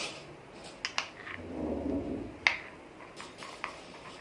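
A few light, sharp clicks and taps of a small glass bowl being handled and stirred, the sharpest about two and a half seconds in, with a soft low rustle of movement just before it.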